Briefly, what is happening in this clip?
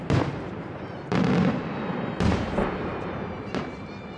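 Daytime fireworks display.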